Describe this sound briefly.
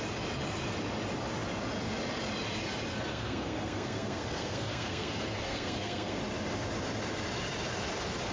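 Freight train of autorack cars rolling past: a loud, steady rolling noise of steel wheels on rail, with a faint high wheel squeal that comes and goes several times.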